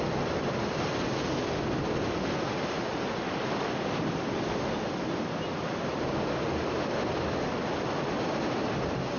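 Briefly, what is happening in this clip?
Heavy storm surf crashing and washing continuously, with wind.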